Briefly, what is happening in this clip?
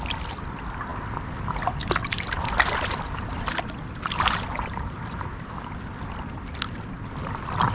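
Water sounds from a stand-up paddleboard on open water: irregular small splashes and drips around the board and paddle, over a steady low rumble.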